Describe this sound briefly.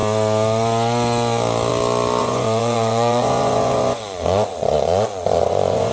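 McCulloch MAC 10-10 two-stroke chainsaw cutting through logs at high revs, its pitch sagging under load in each cut and rising again.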